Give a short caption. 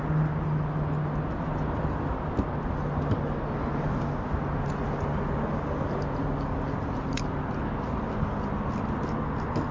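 A steady low motor hum over a rushing noise bed.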